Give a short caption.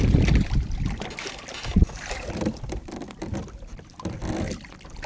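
Sea water lapping and sloshing against the hull of a small fishing boat.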